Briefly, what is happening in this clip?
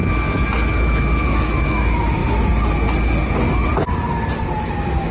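Fire truck sirens wailing over the heavy running of fire apparatus engines.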